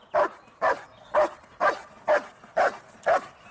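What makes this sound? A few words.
dog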